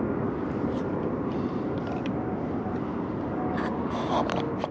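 Steady wind rumble buffeting the microphone in an open boat, with a few short clicks and knocks of handling a little before the end.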